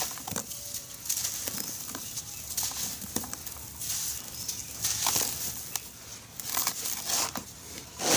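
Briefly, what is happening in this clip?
Hands crushing and crumbling dry gray powdery chunks: a run of irregular crunches and crumbles with a soft hiss of falling powder between them.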